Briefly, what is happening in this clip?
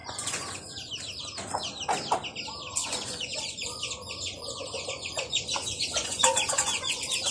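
Thai native backyard chickens: a brood of chicks peeping nonstop in quick, high, falling chirps, with a hen clucking low now and then.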